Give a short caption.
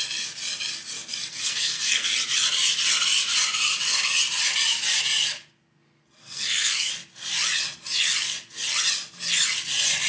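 Steel knife blade being sharpened on a soaked whetstone: repeated rasping strokes of the edge across the stone.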